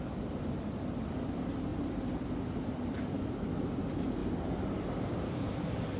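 Steady low mechanical hum with an even drone, unchanging throughout.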